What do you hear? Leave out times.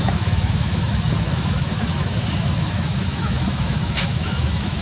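Forest ambience: insects trill steadily at a high pitch over a low rumble.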